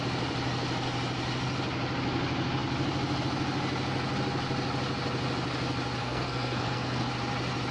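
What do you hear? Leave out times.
Large timber band saw and its drive machinery running steadily, a continuous mechanical drone.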